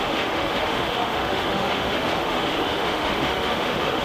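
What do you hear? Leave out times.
Belt-driven circular saw mill powered by steam, running steadily.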